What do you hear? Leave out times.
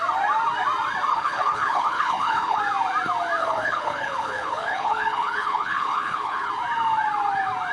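Fire truck sirens sounding together.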